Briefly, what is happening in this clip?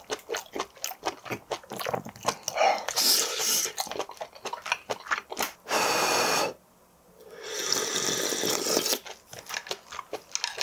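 Close-miked wet chewing of shellfish meat: rapid squishy, smacking clicks from the mouth.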